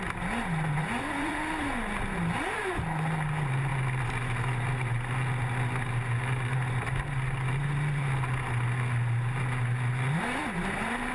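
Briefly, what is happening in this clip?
Small two-stroke engine of a radio-controlled car, heard from on board, revving up and falling back again and again between stretches at a steady lower pitch. A hiss of wind and tyre noise runs under it.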